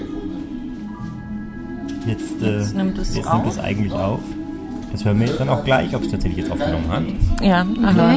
Konspiratives Frühstück 30 Oktober 2009
Vorbereitung der Feldforschung
Hamburg, Germany